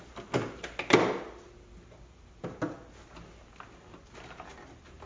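Several knocks and thumps as the rubber floor mat and plastic trim of a golf cart are worked loose and handled. The loudest knock comes about half a second in, followed by a short ringing.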